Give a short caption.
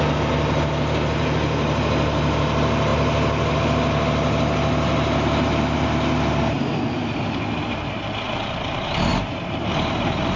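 Mack six-cylinder turbo diesel engine of a 1985 Mack RS688L mixer truck, running at a steady idle.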